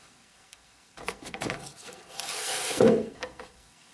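PQI 380 non-nuclear asphalt density gauge being set into its hard plastic case: a few light knocks, a short rustling slide, then a solid thump about three seconds in as it seats on the standardization plate, with a couple of light clicks after.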